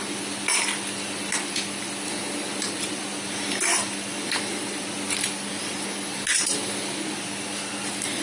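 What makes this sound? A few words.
spoon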